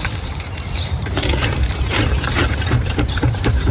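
A removed car wheel and tyre being handled: faint scattered knocks and clicks over a low outdoor rumble, with a bird calling.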